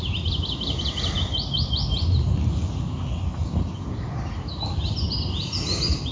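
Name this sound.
bird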